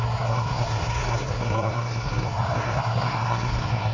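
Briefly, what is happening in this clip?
Engines of several combine harvesters running steadily under load as the machines push against each other, a heavy low drone, with crowd voices calling out over it.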